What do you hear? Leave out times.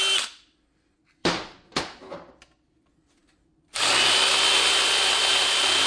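Cordless brushless drill boring out worn check-ball holes in a transmission separator plate with a quarter-inch bit, enlarging them to take repair sleeves.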